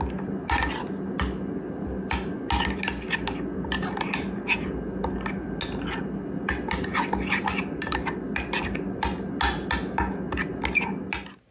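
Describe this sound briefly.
Metal spoon stirring a thick yogurt-and-spice marinade in a glass bowl.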